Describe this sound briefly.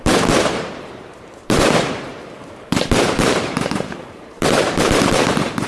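A 100-shot 25 mm fireworks cake firing shot after shot.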